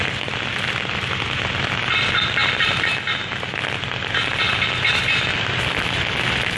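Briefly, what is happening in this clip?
Rain falling steadily on leaves, grass and wet ground, a dense, even patter of many small drop hits.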